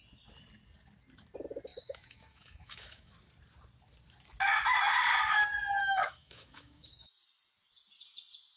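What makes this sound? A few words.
rooster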